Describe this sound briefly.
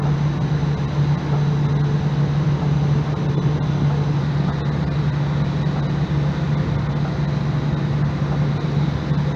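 A 10-ton-per-hour thermal desorption unit in operation: a steady industrial machinery hum with a strong low drone.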